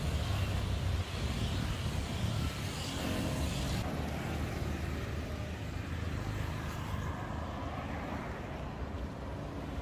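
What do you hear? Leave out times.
Steady city road traffic: motorbikes and cars passing on a busy street, a continuous engine and tyre rumble.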